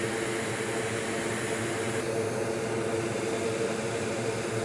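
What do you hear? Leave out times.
Steady rush of air and motor hum from a bench fume extractor at a soldering station, running on.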